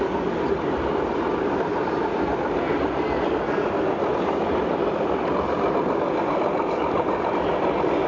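Steady background din of a model railway exhibition hall, with an even engine-like hum as the layout's diesel locomotives run.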